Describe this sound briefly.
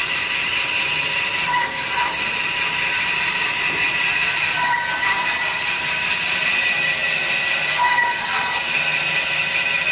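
Band-saw log cutter for toilet paper and kitchen towel rolls running steadily with a high whine. Several times the whine briefly dips and wavers as the blade goes through the paper rolls.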